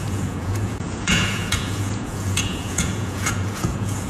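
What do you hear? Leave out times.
Wire balloon whisk beating thick cake batter in a stainless steel mixing bowl: irregular clicks of the wires against the bowl.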